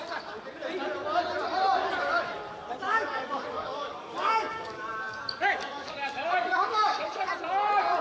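Men shouting and calling out across the court during a football match, voices overlapping throughout, with a few sharp knocks in between that fit the ball being kicked.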